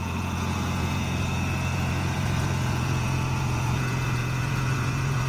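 Dodge Challenger's 3.6-litre V6, freshly fitted with a Ripp supercharger kit, idling steadily with a faint steady high whine over the engine note.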